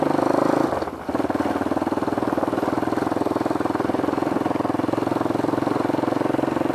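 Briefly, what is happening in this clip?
Dirt bike engine running as the bike is ridden, heard from the rider's position.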